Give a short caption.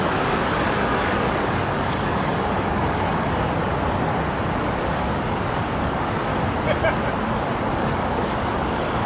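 City street traffic noise at an intersection.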